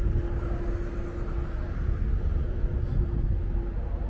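City street ambience: a steady low traffic rumble with a continuous humming tone that stops near the end.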